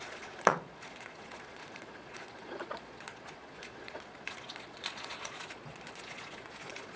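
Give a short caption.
Handling of aluminium-alloy pill-capsule keyrings being taken out of clear plastic bags: crinkling and rustling of the plastic with scattered sharp clicks and taps of the metal capsules.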